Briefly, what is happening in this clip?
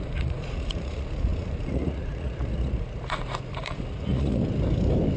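Bicycle riding over pavement, heard from a camera mounted on the bike: a low rumble of tyres and wind buffeting the microphone, swelling and easing.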